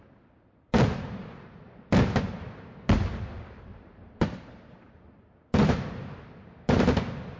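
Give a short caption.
Daytime fireworks display.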